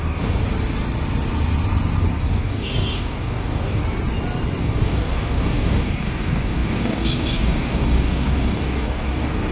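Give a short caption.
City road traffic heard from inside a moving vehicle: a steady engine rumble and tyre and road noise.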